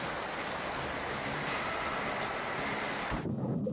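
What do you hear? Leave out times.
Shallow creek water rushing and splashing right at the microphone.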